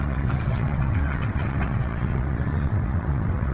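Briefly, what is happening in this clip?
Outdoor lakeside ambience: indistinct voices over a steady low rumble.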